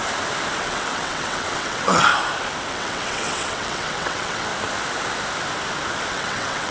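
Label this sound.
rushing water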